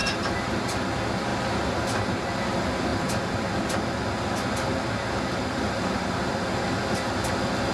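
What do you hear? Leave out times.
Diesel railcar of Czech Railways class 854 running steadily while the train moves along the track, heard from the driver's cab.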